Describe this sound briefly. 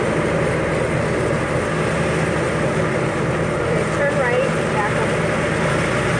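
Jeep Wrangler's V6 engine running at a low idle as it crawls slowly down a rocky trail, a steady drone.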